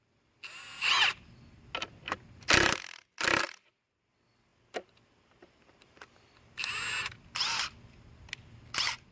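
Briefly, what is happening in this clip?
Cordless impact wrenches, a Makita XWT08 and a Milwaukee M18 Fuel 2767, hammering lag bolts into a wooden beam in short trigger bursts.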